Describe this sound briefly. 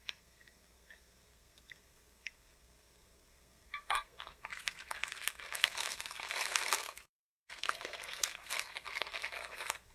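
Plastic air-cushion packing wrap crinkling and crackling as it is pulled and peeled off a taped tube. It starts with a few faint clicks.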